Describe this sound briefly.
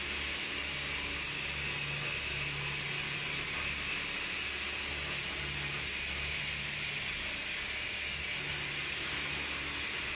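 CNC vertical machining centre milling a steel mould for melamine mugs.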